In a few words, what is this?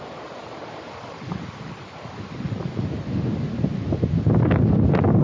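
wind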